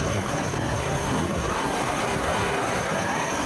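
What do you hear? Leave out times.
Align T-Rex 600 ESP electric RC helicopter in flight, heard through the GoPro mounted on its frame: a loud, steady rush of rotor and wind with a high motor whine.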